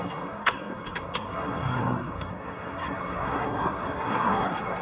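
Light metal clicks as a steel bracket is handled against a bicycle frame; the sharpest, about two-thirds of a second in, rings briefly. Under them is a steady background rumble that swells and fades.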